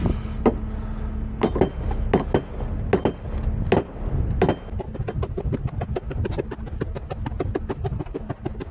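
Sharp metal knocks and strikes, irregular at first, then a fast even run of clicks about nine a second from about halfway through, over the steady hum of an idling engine.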